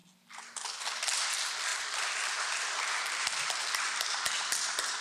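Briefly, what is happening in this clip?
Audience applauding.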